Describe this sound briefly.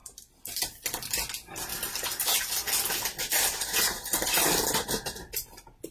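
Baseball card pack being opened and the cards handled.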